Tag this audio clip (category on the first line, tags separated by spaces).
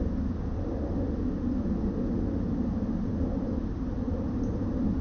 Soundscapes > Nature
soundscape meadow nature natural-soundscape alice-holt-forest raspberry-pi field-recording phenological-recording